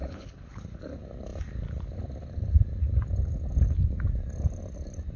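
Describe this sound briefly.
Domestic cat purring as it is stroked and scratched.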